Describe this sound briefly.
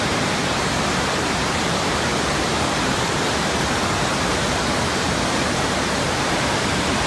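Waterfall pouring down rock ledges into a pool below, a steady, unbroken rush of falling water.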